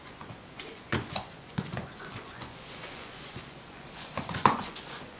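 Miniature pinscher puppy scrambling after a toy ball on a smooth floor mat: scattered clicks and taps of its claws and the toy, in small clusters, the loudest near the end.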